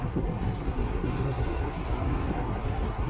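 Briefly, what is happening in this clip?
Steady wind rush and road rumble on the microphone of a moving road bicycle, with a few brief faint high-pitched sounds over it.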